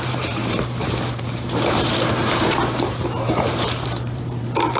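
Plastic shopping bag rustling softly as hands rummage through it, with a few light knocks and clicks near the end, over a steady low hum.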